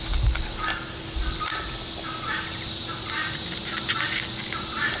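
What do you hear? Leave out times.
Insects such as crickets shrilling steadily.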